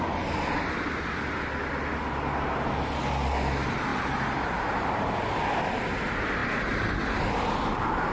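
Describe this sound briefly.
Road traffic.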